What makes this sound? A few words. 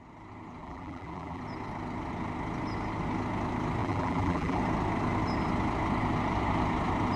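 diesel engine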